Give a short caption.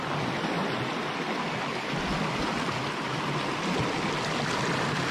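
Small rocky mountain stream running over shallow riffles: a steady rush of water.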